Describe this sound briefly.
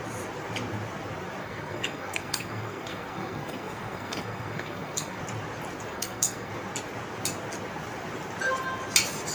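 Metal chopsticks clicking and scraping against ceramic plates as two people eat noodles, the sharp clicks coming irregularly over a steady hiss.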